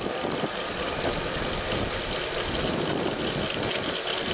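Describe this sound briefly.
Wind buffeting the microphone of a camera riding along on a moving bicycle, with steady road and tyre rumble and a faint hum underneath.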